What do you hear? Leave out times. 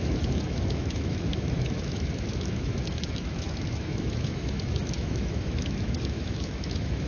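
Heavy thunderstorm rain falling steadily.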